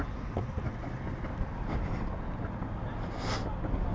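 Rumble of wind on the microphone and tyres on pavement from an electric bike pulling away and picking up speed. A short hiss comes about three and a half seconds in.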